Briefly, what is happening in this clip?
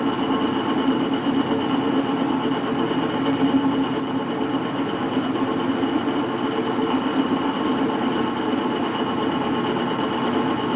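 Metal lathe running steadily while a tool cuts V-belt grooves into a stepped metal pulley: a continuous machine hum with a thin steady high whine over it.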